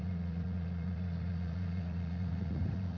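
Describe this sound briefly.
Volvo MC70C skid steer's diesel engine running at a low speed.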